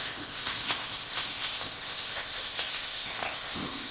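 Food frying in a pan, a steady high sizzle, with a few faint light clicks from kitchen handling.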